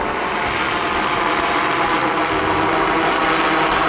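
Quadcopter drone hovering overhead, the steady buzz of its electric motors and propellers growing slightly louder.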